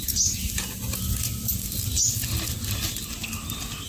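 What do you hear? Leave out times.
Chakuli batter with onion sizzling on a hot iron tawa over a wood fire, with scattered sharp clicks and taps.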